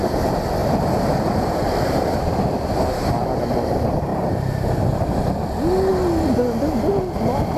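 Wind rushing over the microphone of a motorcycle being ridden along a road, with the engine running underneath. A few short gliding tones come through in the last few seconds.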